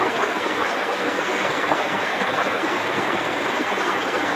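Steady faint hiss of background noise, with no distinct sounds in it.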